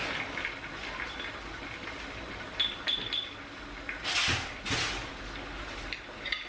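A small metal spoon clinking against a glass spice jar while scooping coriander powder, over the steady sizzle of curry gravy cooking in a wok. Two louder hissing bursts come about four and four and a half seconds in.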